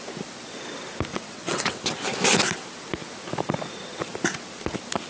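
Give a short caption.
Scattered sharp clicks and taps, about ten in all at uneven intervals, over low room noise.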